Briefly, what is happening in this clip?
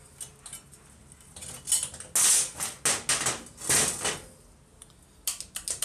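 Hammer blows on metal. They come first in pairs and short runs.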